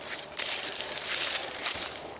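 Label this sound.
leaf litter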